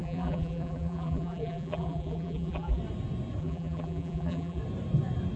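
City bus driving, heard from inside the passenger cabin: a steady low rumble of engine and road noise, with a few sharp rattles and a low knock about five seconds in.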